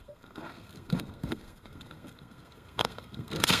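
Children shifting about on a small trampoline among rubber balloons: scattered light knocks and rustling, with a short louder noisy burst near the end.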